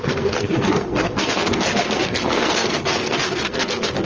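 Wind rushing and buffeting the microphone of a camera on a moving motorcycle, a rough, rapidly fluttering noise with road and engine noise faint beneath it.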